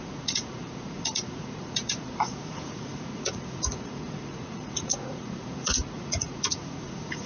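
Computer mouse and keyboard clicks: a scattering of faint, sharp single clicks and quick pairs over a faint low hum.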